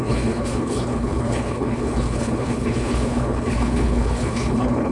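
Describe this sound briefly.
Steady drone of laundry-room machines running, an even mechanical rumble with a constant electrical hum, broken by a few sharp knocks.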